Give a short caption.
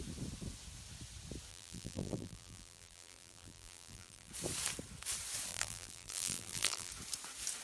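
A German shepherd pushing through dry undergrowth and fallen branches: irregular rustling and soft thuds.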